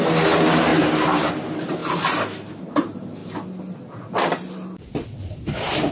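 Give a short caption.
Thin steel reinforcing rods being picked up and handled on a concrete work table, giving irregular clicks, light knocks and scrapes.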